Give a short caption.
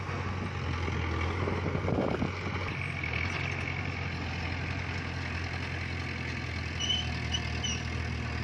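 Diesel engine of a heavy earthmoving machine running steadily, with a few sharp metallic clanks.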